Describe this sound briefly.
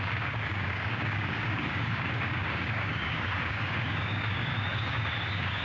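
Steady roaring rumble of an atomic bomb test blast, a dense noise with a heavy low rumble underneath.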